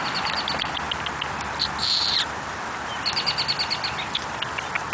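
Hummingbird clicking: runs of quick, high chip notes about eight a second, broken about two seconds in by a short harsh buzz, then another fast run that slows into spaced chips.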